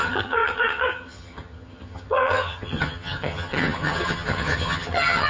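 A dog giving a quick run of short, high yips, then a single longer yelp, followed by dull thumps and rubbing from the jostled camera, with more yips near the end.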